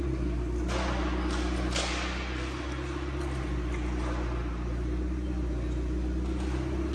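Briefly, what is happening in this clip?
McLaren supercar's twin-turbo V8 idling with a steady low rumble.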